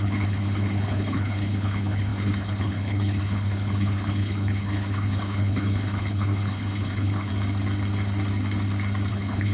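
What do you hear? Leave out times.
Aquarium pump running: a steady low hum with a faint watery hiss.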